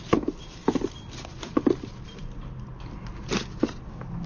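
Handling noise from tools and odds and ends being picked up and set down over a cardboard box: a string of separate knocks and clatters, a hammer among the items. The sound cuts out abruptly near the end.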